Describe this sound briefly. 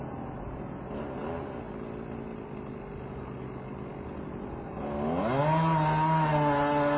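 Chainsaw engine revving in bursts.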